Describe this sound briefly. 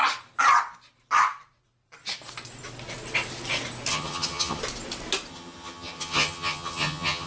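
Miniature pinscher crying: a run of short, high whining cries one after another.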